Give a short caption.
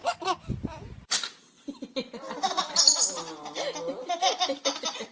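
A baby laughing in a string of short, choppy bursts.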